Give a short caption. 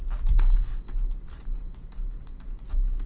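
Stylus tapping and scratching on a graphics tablet in irregular light taps and scrapes, over a steady low hum.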